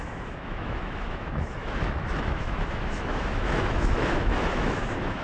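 Wind rushing over a helmet-mounted camera's microphone as the rider moves at speed on a polo pony, a rough, even rumble that grows louder about a second in.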